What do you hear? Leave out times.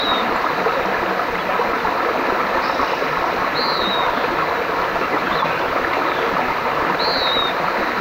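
Small mountain stream running steadily.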